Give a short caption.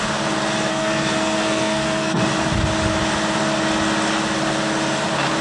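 Muddy floodwater of the swollen river rushing steadily, with the steady hum of a wheeled hydraulic excavator's diesel engine running, some of its tones dropping out and returning as the engine speed shifts.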